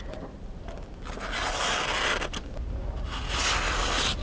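The blade of a Ruike M671 folding knife slicing through a sheet of paper in two long cuts, each a dry swish of about a second. The clean, easy slicing shows a very sharp edge.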